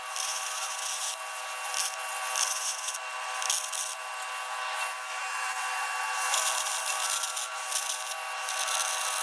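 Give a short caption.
Arc gouging cracks out of a steel trommel drum.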